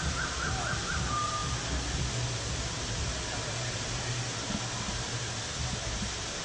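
Steady rush of falling water, with a short run of about five quick high chirps in the first two seconds.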